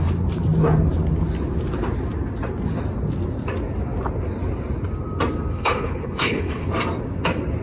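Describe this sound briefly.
Truck-yard ambience: a steady low hum, broken by scattered knocks and clicks.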